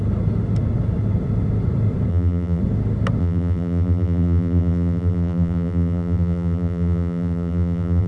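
Volvo FM refuse truck with a Heil Big Bite rear loader, its diesel engine running steadily as the rear lifter tips a wheelie bin. A single sharp knock about two and a half seconds in.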